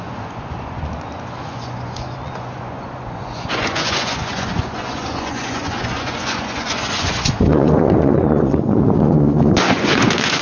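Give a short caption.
Firework set in a tennis ball going off.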